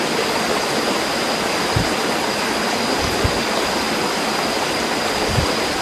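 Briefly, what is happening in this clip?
Steady rushing of stream water.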